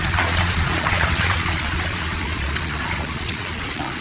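Swimming-pool water lapping and trickling in a steady, fairly quiet wash.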